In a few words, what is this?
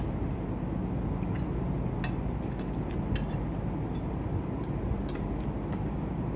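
cutlery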